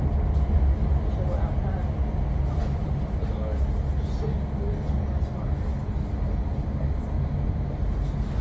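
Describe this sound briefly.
Elizabeth line Class 345 train running through a tunnel, heard from inside the carriage.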